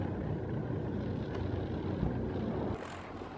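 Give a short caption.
Wind buffeting the camera microphone on the deck of a moving ferry, over the rush of the ferry's churning wake. The sound changes abruptly a few times where the shots are cut together.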